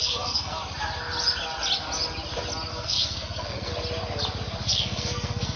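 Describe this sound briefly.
Small birds chirping, with many short high calls scattered throughout.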